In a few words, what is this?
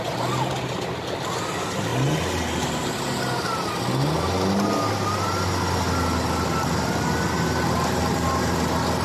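vehicle engine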